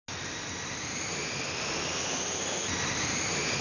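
Parrot AR.Drone quadcopter's electric motors and propellers running: a steady whirring hum with a high whine that slowly rises in pitch. It starts abruptly just after the start, gets louder about three seconds in, and cuts off abruptly.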